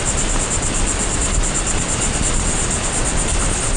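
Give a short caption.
Insects trilling in a steady, high-pitched drone with a fast pulsing texture.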